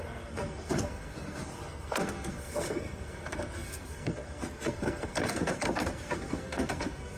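Knocks, clicks and scraping of a radiator and the plastic fan housing around it being worked into a tight engine bay. There are two sharp knocks, the louder about two seconds in, then a busy run of clicks and rubbing in the last few seconds as the radiator catches on the housing.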